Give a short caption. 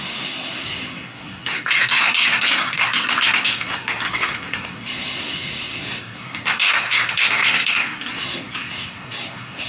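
Aerosol spray paint can hissing in repeated bursts as white paint is misted onto a ceiling, with three longer sprays and several short ones.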